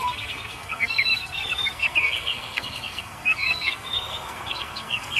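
Backyard chickens calling in many short, high peeps and chirps, young chicks among adult hens and a rooster.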